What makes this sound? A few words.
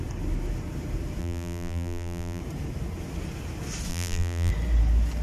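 rumble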